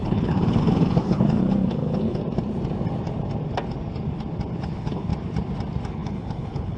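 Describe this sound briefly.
Vintage Vespa scooter's two-stroke engine running under way.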